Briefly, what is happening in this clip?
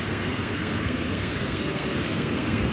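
Street traffic noise: a steady wash of road sound that slowly grows louder.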